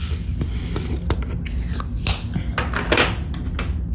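Plastic crinkling and rustling as diamond painting supplies are handled, with a sharp click a little over two seconds in and another burst of rustling just after three seconds.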